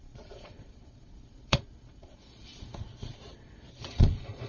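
Hands handling a plastic clock radio: one sharp click a little under two seconds in and a duller, low knock near the end.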